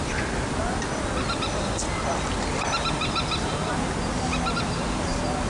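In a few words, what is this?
animal calls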